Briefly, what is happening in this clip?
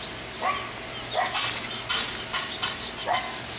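English bulldog puppy giving a string of short, irregular yips and barks.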